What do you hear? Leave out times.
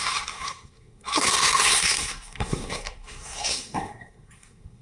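Small clear plastic pots of glitter and sprinkles being handled, opened and tipped out, in short bursts of crackling, clicking and scraping separated by pauses.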